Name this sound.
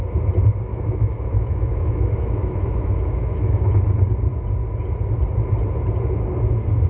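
car interior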